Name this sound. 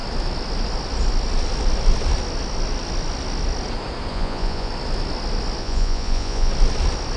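pouring coffee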